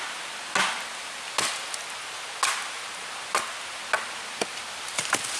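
A wooden baton striking the back of a hatchet head, driving the blade down into the end of a young beech log to split it. There are six sharp knocks about a second apart, each fading quickly, then a few lighter taps near the end.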